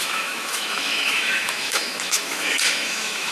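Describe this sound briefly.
Handling noise from unpacking an Apple MagSafe charger: scattered sharp clicks and taps of the moulded paper tray and the cable's plastic clips as the coiled cable is worked loose and lifted out.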